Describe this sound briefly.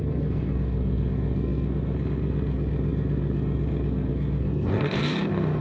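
2019 Ford Mustang GT's 5.0-litre V8 starting through a Flowmaster H-pipe and Outlaw axle-back exhaust with the active valves removed.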